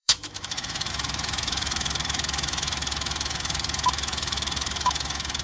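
Film projector running: a fast, even mechanical clatter that starts abruptly with a click. Two short beeps a second apart near the end mark the countdown leader.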